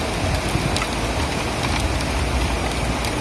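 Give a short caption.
Steady rain falling.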